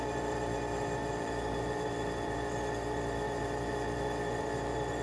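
Lennox G14 Pulse furnace running under pulse combustion, firing small gas-air bursts about 60 times a second. It makes a steady drone with many even overtones, with the blower fan running.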